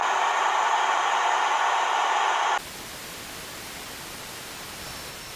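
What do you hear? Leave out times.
FM radio static.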